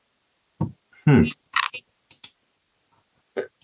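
A man's short "hmm" over a video-call connection, with a few brief faint ticks around it and dead silence between, as the call's audio cuts out whenever no one is making a sound.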